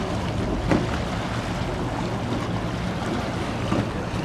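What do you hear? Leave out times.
Steady canal-side hum of a motorboat engine on the water, mixed with wind on the microphone.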